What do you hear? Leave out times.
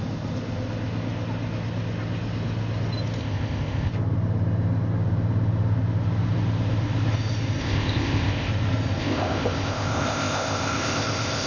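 GE Dash-9 diesel-electric locomotives of an empty ore train running past with a steady low engine drone, with the clatter of the empty ore wagons rolling over the rails.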